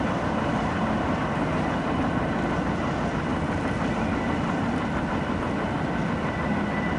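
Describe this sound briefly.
Steady mechanical running noise, low and even.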